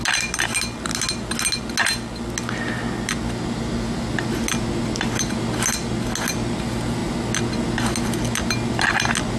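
Reichert phoroptor sphere lens power wheels being turned by hand, each small metallic click a detent stepping the lenses one quarter-unit increment. The clicks come close together at first, then more spaced out, then quicker again near the end, over a faint steady hum.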